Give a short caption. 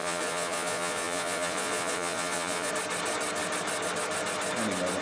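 Thompson boring bar running under power, its carbide cutter boring out the engine's cylinder: a steady machine whir with a fine, fast, even rasp and a constant high whine.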